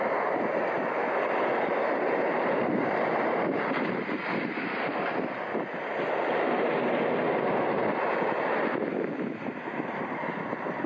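Wind rushing on the microphone by open water, an unsteady noise that swells twice, around three and again around six and a half seconds in.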